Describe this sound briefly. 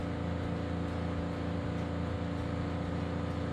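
Single-cylinder Yanmar diesel engine of a Mosa welding generator running steadily, fuelled with GTL diesel.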